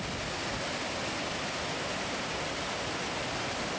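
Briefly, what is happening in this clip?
Rushing creek water, loud and steady, with no other sound over it.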